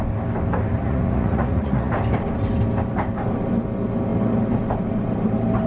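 Tram heard from inside the car: a steady mechanical hum with light knocks and rattles.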